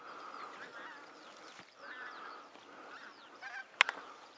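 Geese honking, many calls overlapping again and again, with one sharp crack about four seconds in.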